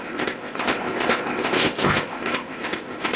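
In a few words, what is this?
stationary engine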